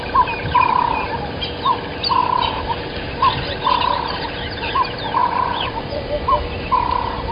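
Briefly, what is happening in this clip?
Birds calling outdoors.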